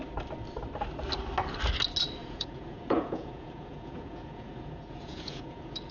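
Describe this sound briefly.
Scattered light metallic clicks and clinks as small double cap rivets are handled and set with a hand-lever arbor press.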